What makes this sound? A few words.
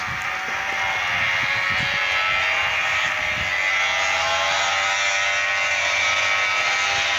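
snowmobile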